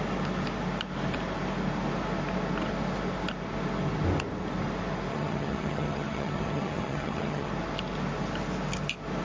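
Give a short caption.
Steady hum of a laser welding machine's cooling fan. Over it come irregular light metallic clinks and ticks as a thin sheet-metal model is handled.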